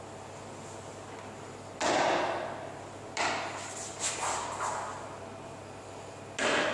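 Foot stamps and steps on a wooden floor: three sharp thuds, the first and last loudest, each ringing out in the echo of a large, bare hall, with a few lighter scuffing steps between them.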